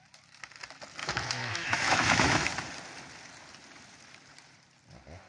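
A dead ash tree falling: crackling and splitting of the trunk builds up, then the crown crashes to the ground about one and a half seconds in, and the noise dies away over the next few seconds.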